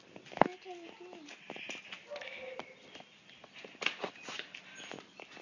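A child's voice talking too quietly to make out, in short bits, with scattered light clicks and knocks around it, the sharpest about half a second in.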